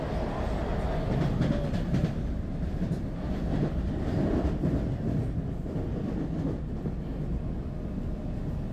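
A Washington Metro 3000-series railcar running at speed between stations, heard from inside the car: a loud, steady rumble of wheels on rail, with a few sharp clicks about one and a half to two and a half seconds in.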